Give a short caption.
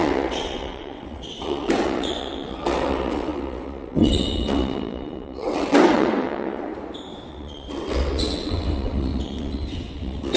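Squash rally.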